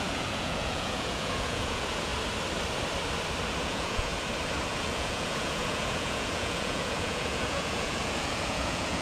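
Steady rush of water pouring from a hydroelectric dam's outlet into the pool below, an even roar of falling water. A brief thump about three and a half seconds in.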